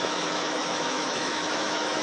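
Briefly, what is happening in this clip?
A Caterpillar 740B articulated dump truck's diesel engine running.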